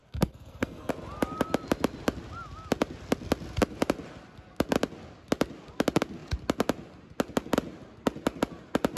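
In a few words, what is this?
fireworks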